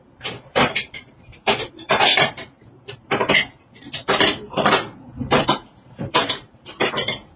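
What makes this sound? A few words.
dog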